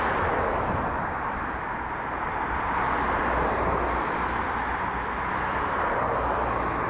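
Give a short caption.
Twin jet engines of an Airbus A320-family airliner running on the runway.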